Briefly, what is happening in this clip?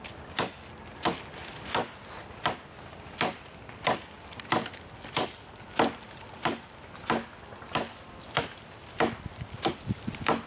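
Small hatchet chopping into a green sapling pole to cut it to length.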